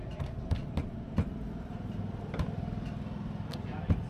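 Roti dough being worked and slapped on a steel counter, giving several sharp slaps and taps, over a steady low mechanical rumble.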